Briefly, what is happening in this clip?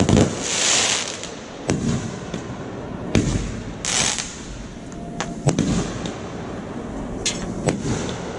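Fireworks fired from the ground in a rapid barrage of bangs and crackling bursts.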